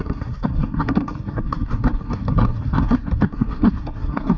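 A pony's hooves striking the ground in a quick, uneven run of thuds, about three or four a second, heard from the saddle over a steady low rumble.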